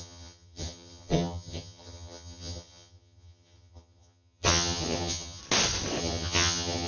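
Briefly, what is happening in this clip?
Short-barrelled AK-205 (5.45 mm, 7N6 cartridge) firing through a TGP-A suppressor.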